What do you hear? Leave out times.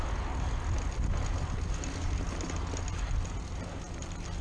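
Mountain bike rolling along dirt singletrack, heard from a chest-mounted camera: steady wind buffeting and tyre rumble with a few sharp rattles from the bike.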